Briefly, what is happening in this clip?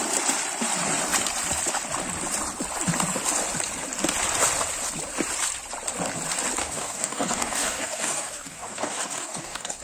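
Water splashing continuously as a person lying on a raft of plastic bottles paddles with his arms and kicks his legs.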